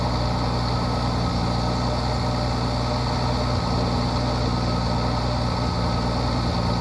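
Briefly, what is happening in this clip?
Race plane's piston engine idling steadily on the ground, heard from inside the closed cockpit.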